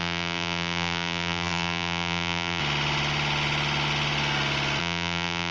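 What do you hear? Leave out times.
Tractor engine idling steadily, its speed dipping briefly a few times.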